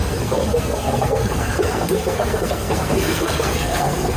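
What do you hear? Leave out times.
Kitchen prep sounds: water running and splashing at a sink and a live-shellfish tank, with scattered sharp clicks and knocks as horned turban shells are handled in a plastic basket, over a steady low hum.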